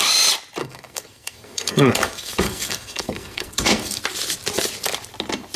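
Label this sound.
cordless drill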